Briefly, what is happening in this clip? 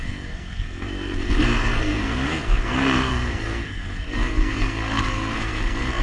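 Off-road vehicle engine running under throttle while being ridden, its pitch rising and falling again and again as the rider opens and closes the throttle.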